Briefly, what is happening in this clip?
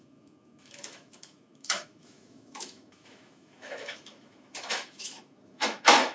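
Irregular clicks, knocks and short rustles of packing tape and cardboard being pulled off and out of a printer's tandem paper tray unit and its plastic drawers.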